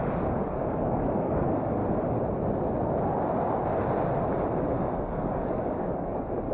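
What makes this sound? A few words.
ocean water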